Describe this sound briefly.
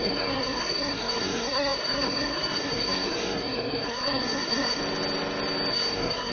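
Steady hum of an LP8010 10-watt CO2 galvo laser marking system, with several low steady tones.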